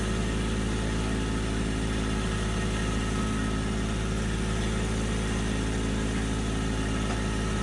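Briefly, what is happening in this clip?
Mini skid-steer loader's engine running steadily at a constant speed while it carries pallets of concrete block on its forks.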